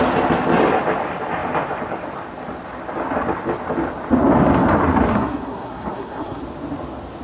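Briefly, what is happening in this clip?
Thunder from a close lightning strike.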